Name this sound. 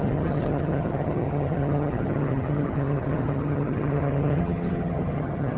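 car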